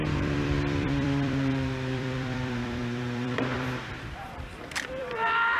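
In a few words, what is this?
crowd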